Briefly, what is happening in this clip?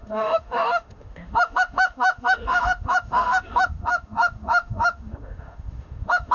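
Hand-blown Canada goose calls working passing geese.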